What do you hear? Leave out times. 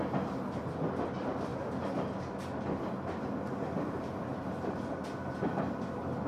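A KiHa 100 diesel railcar running along the line, heard from inside the passenger cabin: a steady rumble of engine and wheels with frequent clicks over the rail joints.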